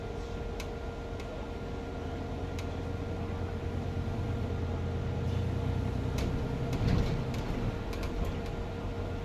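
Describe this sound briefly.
Cabin noise of a MAN Lion's City 12 EfficientHybrid city bus under way: a low rumble from its 9-litre diesel drivetrain that swells and eases, over a steady hum. Small clicks and rattles from the fittings run through it.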